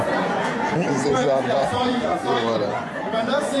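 Speech only: a man talking into a microphone in a large hall, with chatter alongside.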